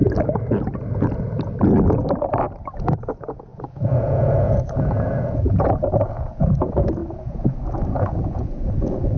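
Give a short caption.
Water sloshing and gurgling, with irregular splashes as a snorkeller moves through shallow water, heard muffled through a waterproof camera housing held at and below the surface.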